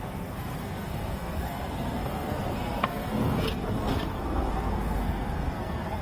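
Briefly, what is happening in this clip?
SEPTA Kawasaki light rail vehicle running slowly around curved street track.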